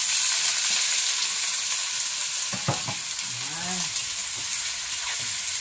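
Chopped chicken poured into hot oil in a wok, sizzling loudly from the moment it lands and holding steady while it is stirred. A sharp knock about three seconds in.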